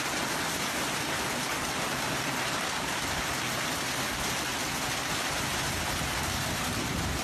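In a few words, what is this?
hailstorm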